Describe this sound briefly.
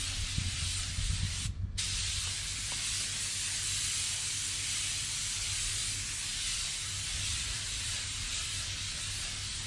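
Air-fed paint spray gun hissing steadily as paint is sprayed onto a car's plastic bumper.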